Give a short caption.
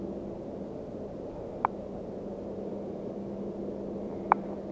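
Spinning reel cranked in a steady lure retrieve: a low, even whirring hum.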